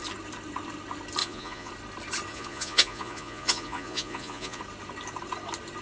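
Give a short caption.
Close-up wet eating sounds of crab eaten by hand: sucking and chewing meat from the shell, with scattered sharp clicks of shell.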